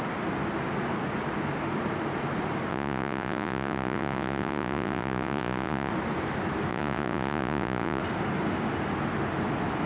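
R68 subway train approaching through the tunnel: a steady deep rumble that grows slowly louder as it nears the platform.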